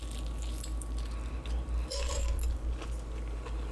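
Chewing a bite of Hot Cheeto-crusted fried food: faint crunching and wet mouth sounds, with a louder crunchy spell about two seconds in.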